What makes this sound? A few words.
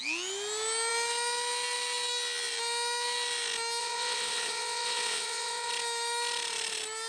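rotary tool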